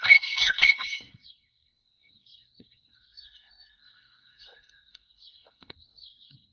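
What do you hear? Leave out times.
Grey francolin calling.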